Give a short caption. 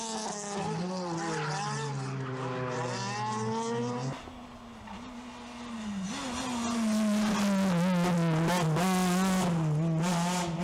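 Rally cars (Renault Clio R3 and Citroën C2 R2) driven flat out on tarmac in several separate passes. Their engines rev high and drop away through gear changes and lifts, with tyre squeal as they slide.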